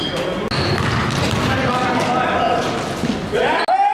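Basketball game sounds in a gym: a ball bouncing on the hardwood, short sneaker squeaks and players' voices calling out. A rising call near the end is held into a sustained shout.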